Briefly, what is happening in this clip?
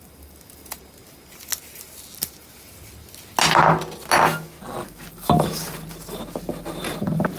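A screwdriver scraping, clicking and turning against a rusty metal disc from an old wick stove.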